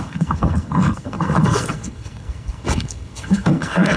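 Rubber air intake boot being twisted and pulled off the throttle body by a gloved hand: scattered short rubbery squeaks, scrapes and small clicks.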